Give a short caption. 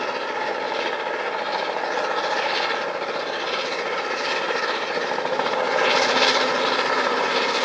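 Steam locomotive A4 Pacific 'Bittern' working a train at speed as it approaches, its exhaust beat and running noise growing steadily louder, with a steady hum underneath.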